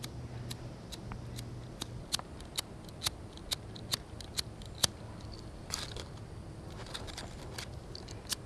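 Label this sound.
lighter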